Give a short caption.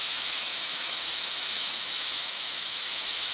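PrimeWeld CUT60 plasma cutter's torch cutting through a 1-inch stack of four quarter-inch steel flat bars at its full 60 amps: a loud, steady hiss of the plasma arc and air jet.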